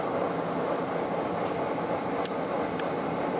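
Furnace blower driven by a GE/Regal-Beloit ECM variable-speed motor, running steadily at its heat-two speed with a loud, even rush of air.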